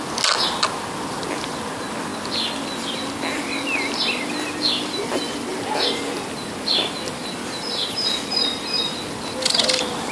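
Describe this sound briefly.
Small birds chirping faintly and on and off, in many short high calls.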